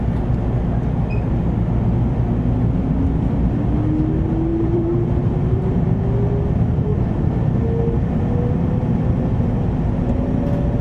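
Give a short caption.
Inside a JR 413 series electric multiple unit motor car (KuMoHa 413-5) under way: the traction motor whine climbs steadily in pitch as the train gathers speed, over a dense rumble of running noise. Loud air-conditioning noise runs underneath.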